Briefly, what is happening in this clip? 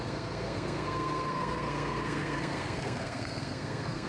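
Outdoor street ambience with a motor vehicle's engine running on a nearby road.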